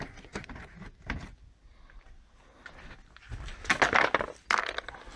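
Hard plastic trim panels handled with clicks and rustling, then the loudest part, a scraping clatter of plastic on brick paving from about three and a half to five seconds in, as the radiator top cover is laid down.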